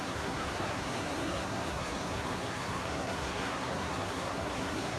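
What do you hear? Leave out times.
Steady rush of stream water.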